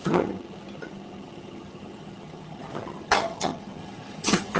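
Automated glass lathe's mechanism starting its cycle: a knock soon after the start, then a pair of metal clunks past the middle and a quick run of clicks near the end as the swing arm comes down.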